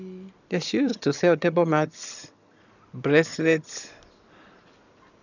Harmony, Choma, Zambia - My Mum inspired me...
Esnart Mweemba is an artist and craftswomen, researcher and trainer from Choma Zambia and belongs to the BaTonga. We made these recordings in Esnart’s studio on her farm in Harmony (between Choma and Monze). So we had plenty of material and inspiration around us to go into detail in our conversation; and we did. Esnart shares her knowledge and experience with us, especially about traditional beadwork. She did extensive research in this field, which she gathered in interviews with elders... here she tells how she learnt her art from her mum who was blind...
14 November, 10:20